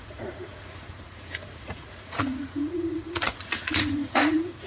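Small handling sounds: a handful of sharp clicks and taps in the second half, as a plastic-and-foil decoder bag and turnout parts are set down on a cutting mat. Short stretches of a faint, wavering low hum lie underneath.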